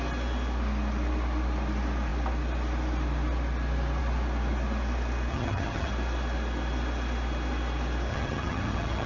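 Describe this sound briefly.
Motor-driven grease kettle mixer running: a steady, loud machine drone with a strong low hum and a few faint steady tones above it.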